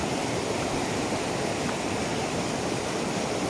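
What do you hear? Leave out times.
Steady, unbroken rush of a fast-flowing river running over rocks.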